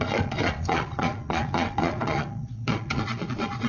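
Food residue being scraped by hand off the inside of a clay pan holding a little water: a quick run of short scrapes, about four a second, with a brief pause a little past the middle.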